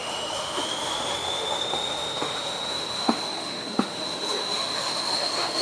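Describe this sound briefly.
English Electric Class 40 diesel locomotive 40145 working hard as it pulls away.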